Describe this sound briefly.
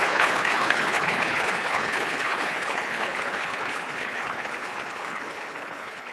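Concert hall audience applauding steadily.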